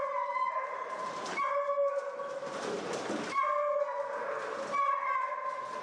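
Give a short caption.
Foxhounds giving four long howls, each falling slightly in pitch, over a steady crackling clatter from the pack feeding at a metal trough.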